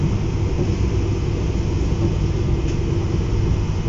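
Steady low rumble of a TER regional train on the move, heard from inside the passenger coach.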